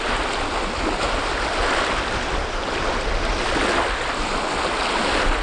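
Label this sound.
waves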